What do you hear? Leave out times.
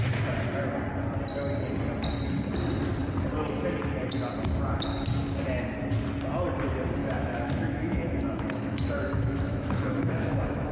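A soccer ball being kicked and bouncing on a hard gym floor, with sneakers squeaking sharply many times over children's background voices, all echoing in a large hall.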